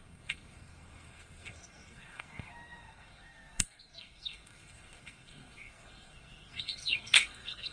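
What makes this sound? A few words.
birds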